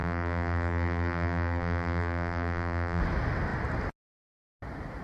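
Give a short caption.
Steady, even wind noise from a snowstorm on an outdoor nest-camera microphone, with no bird calls.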